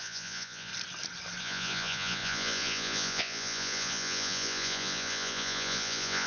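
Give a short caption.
Bathroom sink faucet running steadily into the basin, water splashing in the bowl.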